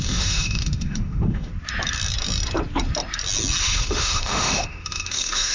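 Spinning reel being cranked steadily as a hooked fish is wound in, its gears whirring and ticking, over low wind rumble on the microphone.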